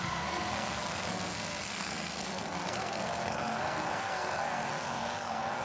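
Several demolition-derby pickup trucks' engines running loud and revving on a dirt track, with a high wavering whine over them that is strongest in the second half.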